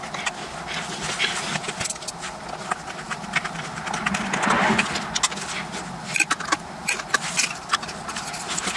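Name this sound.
screwdriver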